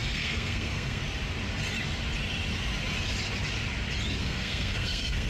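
A roosting colony of flying foxes chattering: a constant mass of shrill squabbling calls from many bats, with one sharper shriek near the end, over a low background rumble.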